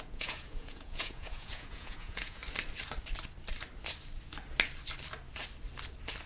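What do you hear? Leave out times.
A deck of oracle cards shuffled hand over hand.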